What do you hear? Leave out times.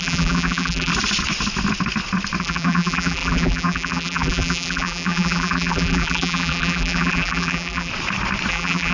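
Mountain bike descending a singletrack covered in dry leaves, heard from a camera on the bike or rider: tyres rolling and crackling over the leaves, with a constant rattle of small clicks and knocks from the bike over the bumps.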